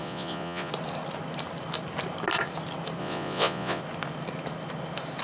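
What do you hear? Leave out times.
Close-miked chewing and biting as a person eats marinated grilled beef short ribs (LA galbi) with rice. Small wet clicks are scattered throughout.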